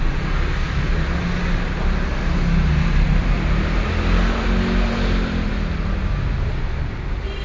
Nong'an St., Taipei City - walking in the Street
walking in the Street, Traffic Sound
Zhongshan District, Taipei City, Taiwan